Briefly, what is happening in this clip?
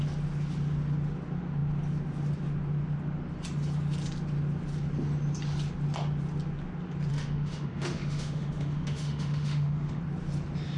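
Scattered soft clicks and taps from a knife and gloved hands working an elk hindquarter on a cutting table, over a steady low hum.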